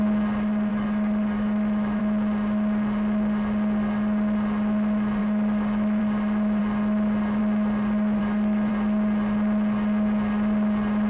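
A model floatplane's motor and propeller running steadily at high throttle on its takeoff run across the water. One held drone that holds the same pitch throughout.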